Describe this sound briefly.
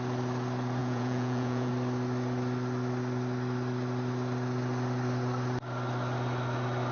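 Steady drone of a turboprop airliner's engines and propellers heard from inside the passenger cabin.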